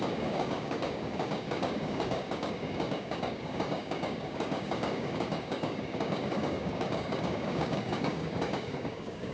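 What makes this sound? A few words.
freight train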